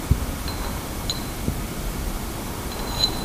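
A few faint, sharp clicks of steel parts of a CUSCO type-RS mechanical limited-slip differential being handled and fitted back together by hand, over low room tone.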